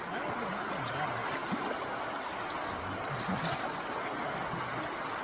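Fast-flowing river current rushing steadily over shallows, a constant hiss and rush of water.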